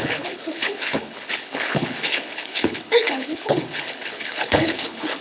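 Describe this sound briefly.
Children's voices calling.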